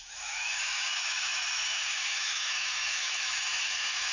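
Havells compact hair dryer switched on with a click. Its motor and fan spin up over about a second with a faint rising whine, then it runs steadily with the concentrator nozzle fitted, blowing a strong hiss of hot air.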